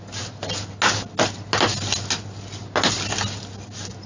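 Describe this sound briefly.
A metal spoon stirring cubed pork liver with dried oregano in a plastic tub, clicking and scraping against the sides.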